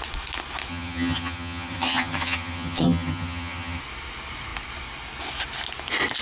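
Trading cards being handled and set down on a table: scattered soft clicks and light taps, with two firmer taps about one and a half and two and a half seconds in and a run of quick clicks and rustles near the end.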